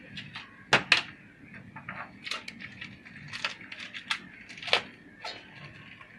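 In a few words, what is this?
spray can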